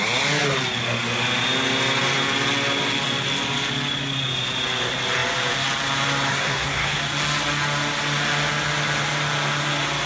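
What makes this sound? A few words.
drone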